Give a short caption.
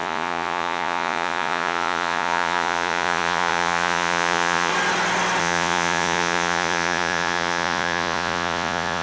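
Heavy cab-over prime mover truck going slowly past: its diesel engine running and the tyres of its multi-axle low-loader trailer rolling on the road.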